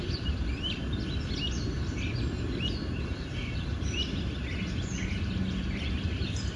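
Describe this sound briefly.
Small birds chirping: many short, quick calls come one after another over a steady low background rumble.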